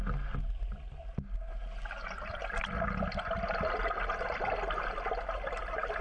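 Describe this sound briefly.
Underwater pool sound from a submerged camera: a gurgling, churning water noise as a swimmer kicks through the water, over a steady low hum.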